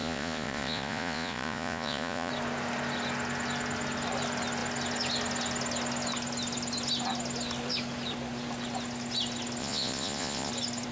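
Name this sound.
duckling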